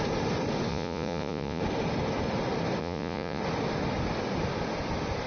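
Ocean surf: small waves breaking near the shore and washing up the sand in a steady rushing noise.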